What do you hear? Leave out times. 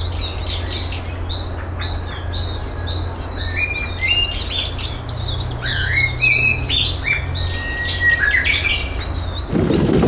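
Many small birds chirping and singing together, high-pitched notes that slur downward and repeat quickly, over a low steady hum.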